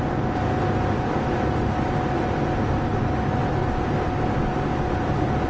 ESAD, Caldas da Rainha, Portugal - 2º place
place-roof
recording-H4N Handy Recorder
situation-sound pickup from the noise of the air conditioner
techniques-stereophonic pickup